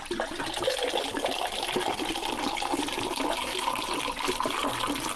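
Water gushing fast from a petrol-pump nozzle fitted to an upturned bottle into a metal shaker tin, a steady splashing rush.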